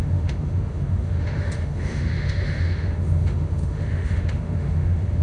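A person's soft breaths, a few of them in the middle of the stretch, over a steady low hum.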